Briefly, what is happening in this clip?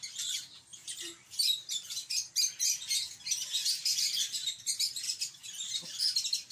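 Two puppies play-fighting: a few short, high yips and whines over a constant quick scuffling and scratching of paws and claws on concrete.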